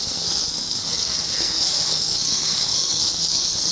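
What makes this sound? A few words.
insects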